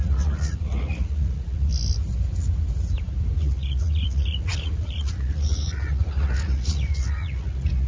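Straight razor scraping across stubble in short, repeated strokes, with birds calling in the background.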